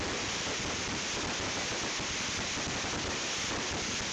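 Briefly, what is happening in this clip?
Aerial fireworks going off in a dense, continuous barrage: rapid bangs and crackling run together into one loud, unbroken noise with no pauses.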